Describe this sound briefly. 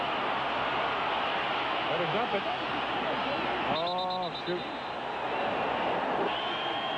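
Stadium crowd noise from a large football crowd, steady throughout.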